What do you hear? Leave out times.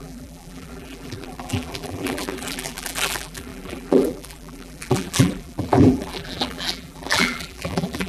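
Plastic bags crinkling and a cardboard phone box being handled while accessories are unpacked, with irregular sharp taps as the box parts and bagged items are set down on a table.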